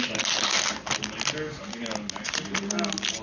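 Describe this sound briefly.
Foil Pokémon booster pack crinkling in the hands as it is torn open.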